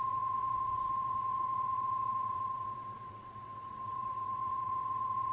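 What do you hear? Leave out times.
NOAA Weather Radio 1050 Hz warning alarm tone.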